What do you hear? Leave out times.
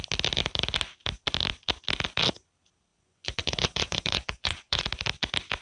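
Pages of a thick book riffled at the corner with the thumb: a rapid fluttering patter of paper flicks.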